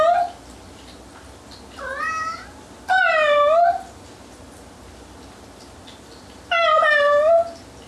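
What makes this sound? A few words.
cat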